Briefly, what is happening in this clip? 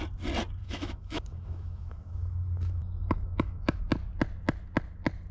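Hand-powered wooden-framed bow saw cutting through a wooden post.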